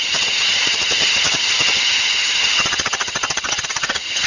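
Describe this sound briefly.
Electric shop blower fan running with a steady high whine and hiss.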